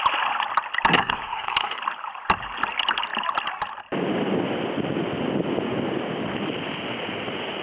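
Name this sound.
sea waves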